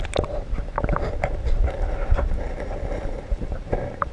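Stream water heard through a GoPro held in a trout stream and dipped under the surface: irregular sharp clicks and knocks over a faint hiss of moving water.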